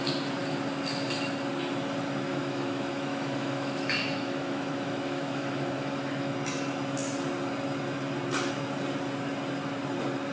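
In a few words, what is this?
machine hum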